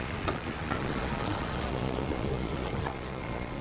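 Thomas school bus engine idling, a steady low rumble, with wind noise on the microphone and a couple of light clicks.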